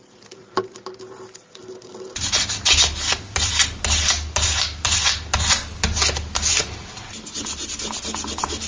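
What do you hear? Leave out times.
Sandpaper rubbed by hand over small painted metal vise parts.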